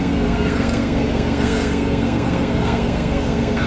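Steady low hum of room background noise: two close low tones over a faint hiss, with no clear events.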